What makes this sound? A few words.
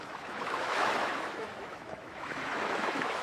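waves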